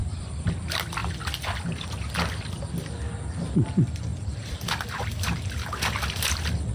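A dog moving about in a shallow muddy puddle, the water splashing and sloshing around its legs in a run of irregular splashes.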